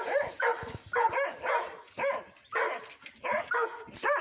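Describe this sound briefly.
Several dogs barking and yelping excitedly at feeding time, in repeated bursts with short pauses between them.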